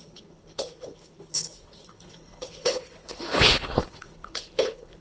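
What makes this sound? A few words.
ladle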